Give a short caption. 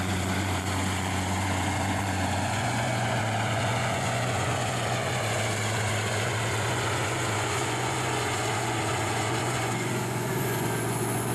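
A farm tractor's diesel engine running hard under full load as it drags a weight-transfer pulling sled, its pitch stepping up and down a few times, with a thin high whistle that rises and falls.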